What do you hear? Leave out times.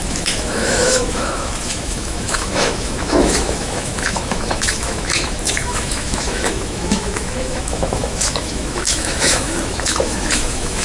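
A person chewing mouthfuls of rice and curry eaten by hand: irregular mouth smacks and clicks throughout.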